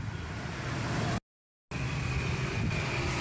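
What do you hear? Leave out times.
Road traffic going by, a steady low rumble.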